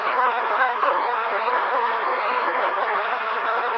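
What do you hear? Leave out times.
Small rocky stream splashing and rushing over a low cascade of stones, a steady, even sound.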